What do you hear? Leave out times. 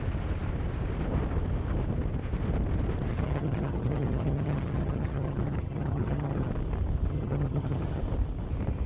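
Steady, loud wind buffeting on the microphone of a camera riding along on a moving motorcycle, with road and vehicle noise beneath it.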